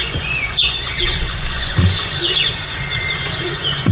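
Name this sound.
bird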